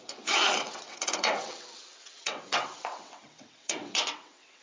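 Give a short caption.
Electrical cables being pulled, routed and fastened along the back of a solar panel and its aluminium mounting frame: a series of short, irregular rustling and scraping strokes.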